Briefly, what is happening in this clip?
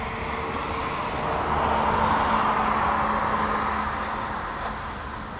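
A car passing on the road.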